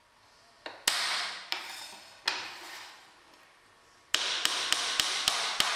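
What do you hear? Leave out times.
Wooden mallet tapping wooden dowel pins into the slats of a folding rack, in quick runs of light strikes with pauses between. Each strike rings briefly.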